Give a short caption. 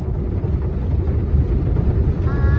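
Automatic car wash running over the car, heard from inside the cabin.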